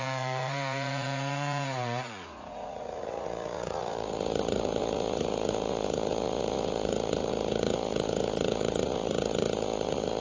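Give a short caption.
Homelite Super XL Auto two-stroke chainsaw revved a few times.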